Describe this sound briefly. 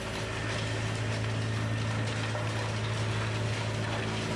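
Compact tracked mobile crusher running steadily: a constant low drive hum under a continuous grinding, rattling noise as material is crushed and pours out of the discharge chute.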